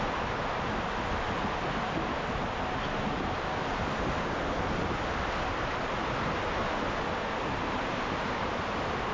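Steady rushing of water and a raft sliding down an enclosed water-slide tube, heard from on board the raft.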